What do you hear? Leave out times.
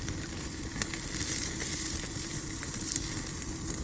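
Chicken pieces sizzling on a wire grill grate over an open wood campfire, a continuous hiss with many small crackles and pops.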